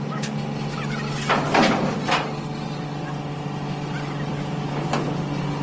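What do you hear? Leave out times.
An engine running at a steady speed.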